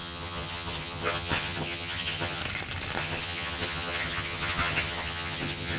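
Baby spinach sizzling as handfuls of leaves are dropped into a frying pan of hot sunflower oil: a steady hiss with scattered small crackles.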